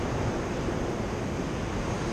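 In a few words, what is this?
sea waves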